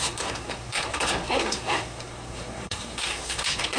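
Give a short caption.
Plastic paper cassette of a Canon MAXIFY MB2020 inkjet printer being handled and adjusted.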